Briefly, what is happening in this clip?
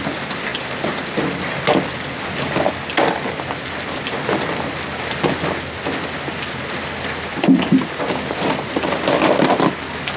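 Steady rain falling.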